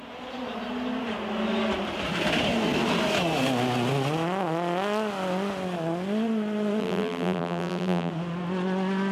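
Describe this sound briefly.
A Ford Fiesta RS WRC rally car's turbocharged four-cylinder engine at full attack, revving up and falling back again and again through gear changes.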